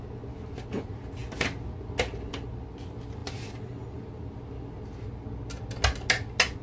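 Handling noise from a thin aluminium radio chassis cover plate being picked up and moved about: scattered light clicks and rustles, then a quick run of sharper metallic clicks and knocks near the end.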